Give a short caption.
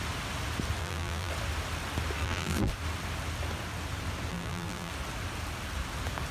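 Steady rain falling in a sun shower, an even hiss with scattered faint drop ticks.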